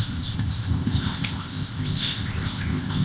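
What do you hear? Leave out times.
Birds chirping in short, scattered calls over a low steady rumble, with a few sharp clicks.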